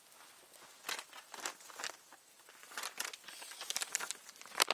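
Crinkling and tearing of a plastic seasoning packet being handled and opened: a run of short, irregular crackles starting about a second in.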